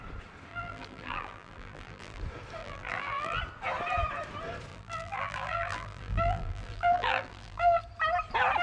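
Rabbit-hunting dogs barking and yipping in short repeated calls, which come faster near the end.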